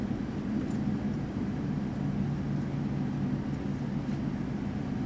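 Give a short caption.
Cabin noise of a Boeing 787-9 taxiing onto the runway: a steady low hum from its General Electric GEnx engines at idle thrust over a faint hiss, heard from inside the cabin.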